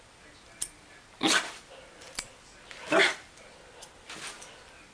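A corgi barking twice, about a second and a half apart. Each bark follows a sharp click of a hair clip snapping open or shut.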